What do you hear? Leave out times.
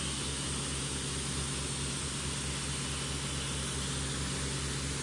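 Diesel engine of an Ingersoll Rand 7/20 towable air compressor running steadily.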